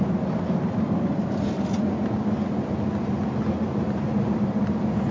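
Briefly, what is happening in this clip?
Steady drone of a large vehicle's engine and tyres on a wet road, heard from inside the cab, with a few brief knocks.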